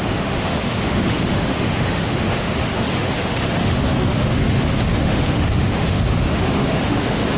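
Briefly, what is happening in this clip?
Heavy rain falling steadily in a thunderstorm.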